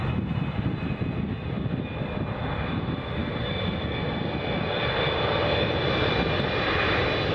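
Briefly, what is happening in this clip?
Jet airliner engines on final approach as a Boeing 777-300ER's two GE90 turbofans pass low overhead.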